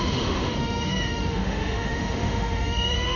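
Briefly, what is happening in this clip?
Brushless motors and three-blade props of a 3-inch FPV miniquad (DYS 1306 4000KV motors) whining, several pitches rising and falling together as the throttle changes.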